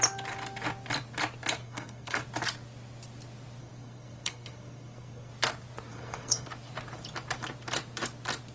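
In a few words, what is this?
screwdriver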